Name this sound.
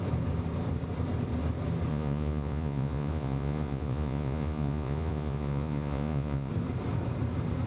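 static noise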